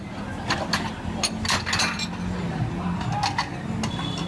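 Bowls and utensils clinking and clattering, a run of sharp knocks scattered over a few seconds, over a steady low hum.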